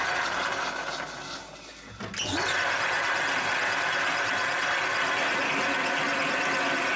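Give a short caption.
Metal lathe starting up and running, with a drill held in the tailstock boring into the spinning part in the chuck.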